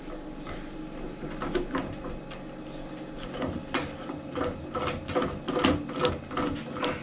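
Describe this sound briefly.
Small metal clicks and clunks of a Delta 14-inch bandsaw's upper wheel tension assembly being worked by hand and dropped back into its slot in the frame.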